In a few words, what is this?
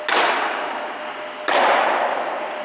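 padel racket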